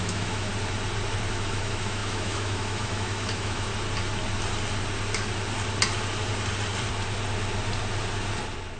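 Steady electric motor hum with an even hiss, like a kitchen fan running, that cuts off about eight and a half seconds in. One sharp clack of a utensil on cookware about five and a half seconds in.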